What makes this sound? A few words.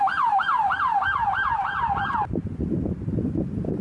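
siren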